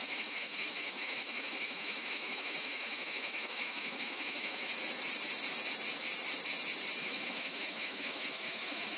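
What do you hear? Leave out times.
Dense, steady chorus of trilling insects, a continuous high-pitched buzz of very rapid pulses.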